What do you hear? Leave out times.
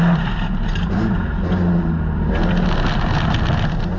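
Folkrace car's engine heard from inside the stripped cabin while racing, its pitch rising and falling over and over as the driver accelerates, lifts and changes gear.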